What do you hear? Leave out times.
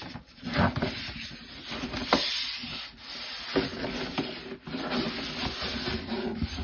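Hands handling a cardboard Adidas shoebox: irregular rubbing and scraping of the cardboard surface, with a few sharp taps.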